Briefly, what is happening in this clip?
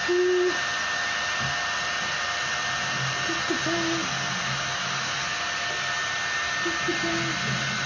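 Steady airy whoosh of a fan-driven appliance running, with a few short low hoot-like tones over it.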